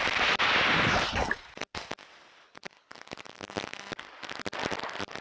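An overhead beach cast: about a second and a half of loud rushing hiss as the rod swings and 30 lb braid runs off a Shimano Ultegra 14000 reel behind a 170 g lead and squid bait. Then a lull and a quieter stretch of scattered crunching clicks.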